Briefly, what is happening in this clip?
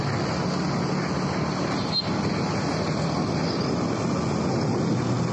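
Steady vehicle engine drone and road noise in moving traffic, close behind a cargo truck on the move.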